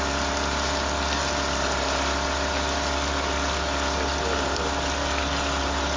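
Boat motor running steadily at one even pitch: a constant low drone with several steady tones above it.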